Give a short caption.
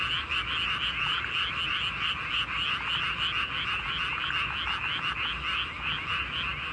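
Chorus of many rice-paddy frogs calling together: a dense, steady mass of rapid, overlapping croaks that never pauses.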